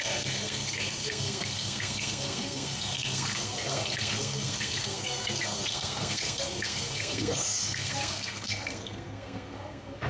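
Tap water running into a stainless steel sink and splashing over a gutted sardine as it is rinsed by hand. The hiss of the water drops away near the end.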